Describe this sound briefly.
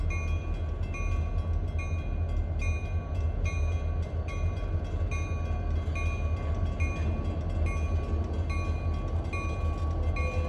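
Diesel freight locomotives running slowly past a grade crossing, their engines a steady low drone.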